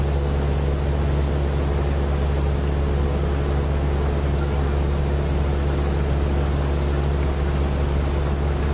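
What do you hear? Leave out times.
A heavy engine running steadily with a deep, even drone and a constant hiss over it.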